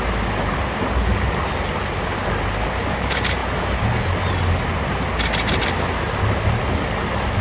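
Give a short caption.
Steady rush of a swollen river running fast over rocks.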